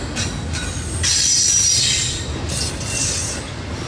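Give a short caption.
A train rolling past with a continuous rumble of steel wheels on rail, broken again and again by short high-pitched wheel squeals that come and go.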